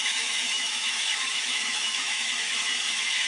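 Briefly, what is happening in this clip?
Horizontal band saw cutting through a steel pipe: a steady grinding hiss of blade teeth on metal over the running saw.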